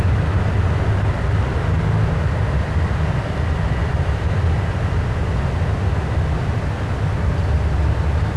Berlin, C/O Photogallery, courtyard - ambience of the courtyard
Berlin, Germany, 15 August, 12:12